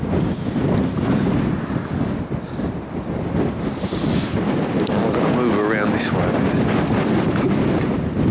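Strong wind buffeting the microphone, a loud low rumble that swells and eases, with a brief sharp click about four and a half seconds in.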